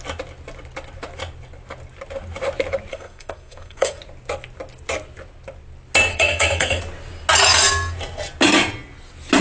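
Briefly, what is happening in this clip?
A metal spoon scraping and clicking against a stainless-steel mesh sieve as ash gourd pulp is stirred to press the juice through.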